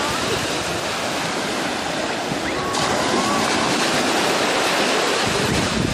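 Small waves breaking and washing up on a sandy beach, a steady rush of surf, with one brief sharp sound about two and a half seconds in.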